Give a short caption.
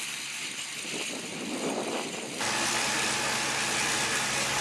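Kubota ride-on mower running as it drives and cuts grass.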